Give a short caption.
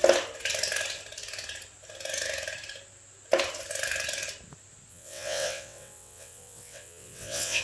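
Java sparrow bathing in a small plastic bird bath.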